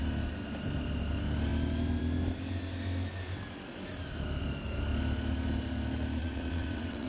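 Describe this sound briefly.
Motorcycle engine pulling along a rough dirt track, its pitch rising and falling with the throttle.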